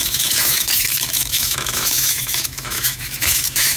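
Paper crinkling and tearing in a run of irregular rustles as a white paper band is pulled and ripped off rolled posters.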